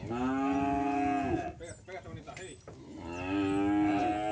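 Cattle mooing: two long moos, the first lasting just over a second, the second starting about three seconds in.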